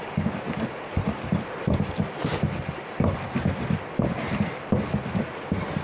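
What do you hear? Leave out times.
Stone roller (lohoro) grinding a wet spice paste on a flat grinding stone (silauto).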